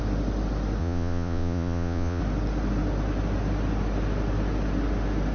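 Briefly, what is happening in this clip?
Steady low hum with a hiss over it, unchanging and with no speech: the background noise of an old lecture recording during a pause.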